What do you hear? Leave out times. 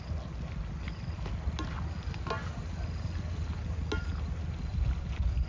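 Metal spatula stirring food in a steel wok, clinking and scraping against the pan a few times, over a steady low rumble.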